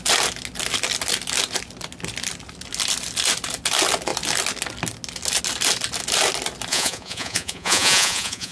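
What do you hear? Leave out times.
Trading-card packs and boxes being handled and unwrapped: plastic and foil wrapping crinkling and tearing in irregular bursts.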